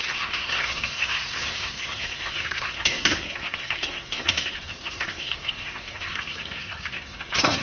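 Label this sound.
deep frying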